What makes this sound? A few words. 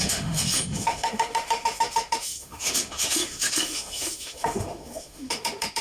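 hammer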